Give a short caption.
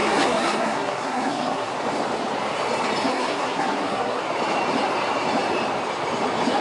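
EH500 electric locomotive hauling a long container freight train past at close range.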